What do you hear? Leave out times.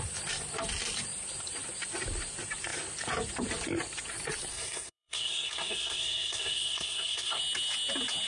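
Insects chirping in a steady high drone, broken by many short sharp clicks.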